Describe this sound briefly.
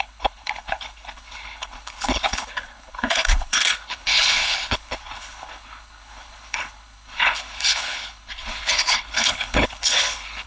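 Hands handling the metal parts of a small belt sander: scattered light clicks, clacks and soft scrapes.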